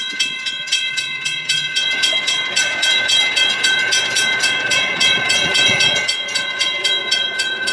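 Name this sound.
crossing bell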